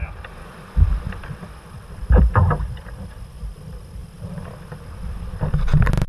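Sea kayak paddling: the paddle blades splash into the water a few times and water laps at the hull, over a steady low rumble. A sharp knock comes right at the start.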